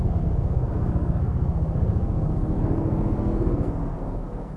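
Yamaha NMAX 155 scooter's single-cylinder four-stroke engine running at a low idle as the scooter rolls to a stop, fading near the end as the ignition key is turned off. A sharp click comes just before the end.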